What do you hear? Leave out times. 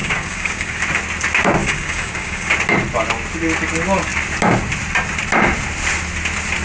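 Kitchen work over a fire: a string of sharp knocks and clatters over a steady frying hiss.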